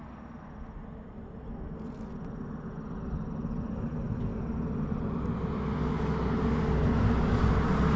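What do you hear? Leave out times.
Motor vehicles passing close by on the highway.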